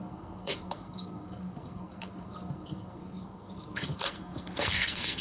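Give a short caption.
Scraping and sharp plastic-and-metal clicks of hands pressing the clip-on heatsink back down onto an Intel Arria 10 GX FPGA development board.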